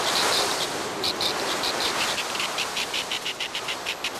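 Strong wind blowing steadily while snow petrels give harsh, rapid chattering calls: runs of quick high-pitched pulses, several a second, with a short break about half a second in.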